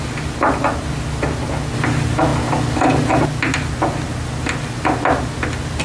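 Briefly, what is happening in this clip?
Black wood screws being threaded into pre-drilled holes in the telescope base: a series of small, irregularly spaced clicks and ticks over a steady low hum.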